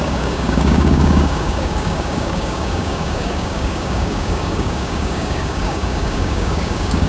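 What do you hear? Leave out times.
Steady low outdoor rumble.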